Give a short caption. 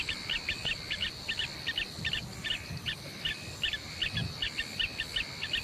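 African bush ambience at dusk.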